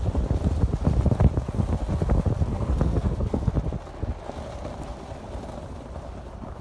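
Footsteps crunching on gravel, with wind buffeting the phone's microphone; the crunching stops a little past halfway, leaving a softer wind rush.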